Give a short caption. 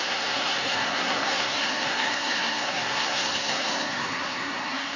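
Claas Jaguar self-propelled forage harvester working under load, its engine and chopper running with a steady hum and rush as it chops whole-crop cereal silage and blows it into a trailer alongside.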